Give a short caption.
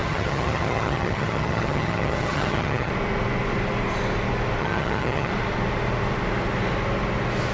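Steady din of wood-panel factory machinery running, a constant mechanical hum made of several steady tones under a broad roar. Short hissing bursts come now and then.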